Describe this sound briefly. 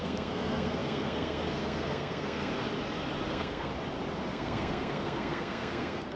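Airbus A350-900 jet airliner taxiing, its Rolls-Royce Trent XWB turbofans running at low taxi power with a steady jet noise.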